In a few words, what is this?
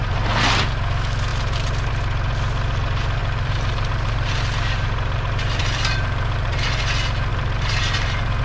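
shovel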